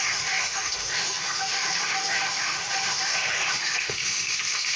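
Hot oil sizzling and crackling in a wok as chopped green chillies fry, stirred with a slotted metal spatula.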